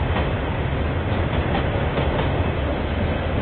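Train wheels clicking over a rail joint in pairs, one bogie's two axles after another, as a slow train rolls past, over a steady low rumble.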